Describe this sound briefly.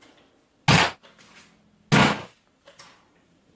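A bottle thrown against a wall, hitting again and again.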